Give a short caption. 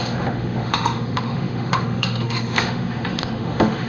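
Table knife scraping and tapping against a glass bowl while chocolate frosting is scraped out onto a cake: a string of light, irregular clicks over a steady low hum.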